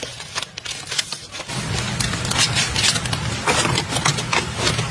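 Dry, irregular clicking and rattling of split bamboo strips and slats being handled and pressed into place, growing denser and louder about halfway through, when a low steady hum comes in underneath.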